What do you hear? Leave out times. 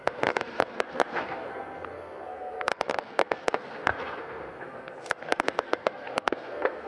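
Fireworks display.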